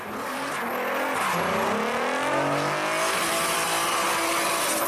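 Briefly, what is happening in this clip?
Mercedes rally car's engine revving hard, its pitch climbing and falling again and again, while its tyres skid and squeal through donuts and drifts on asphalt.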